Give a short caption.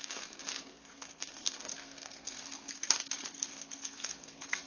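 Plastic packaging crinkling and rustling as it is handled, with irregular sharp crackles.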